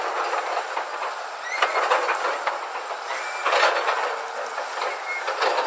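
Tipper lorries rattling and clanking as they move in line, in repeated noisy surges about every two seconds, with a few short high squeals between them.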